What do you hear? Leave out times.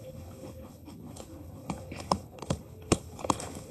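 Pen drawing short strokes on paper: a string of light, irregular taps and scratches as the tip hits the paper.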